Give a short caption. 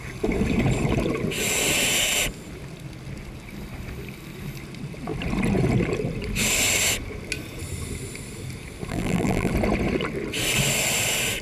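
Scuba regulator breathing underwater.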